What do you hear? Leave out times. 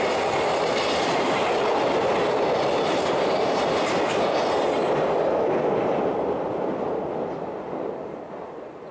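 A JR Freight EF210 electric locomotive and its long container freight train passing close at speed, a loud steady rush of wheels on rail with clickety-clack over the rail joints.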